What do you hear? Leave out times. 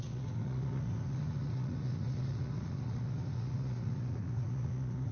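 A tractor driving an OMARV TER 190 Extra mower-collector as it cuts and gathers wild grass: a steady machine drone of engine and cutting rotor, with a constant low hum that stays at one pitch and level.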